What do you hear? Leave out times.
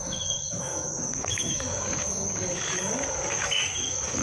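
Night insects calling.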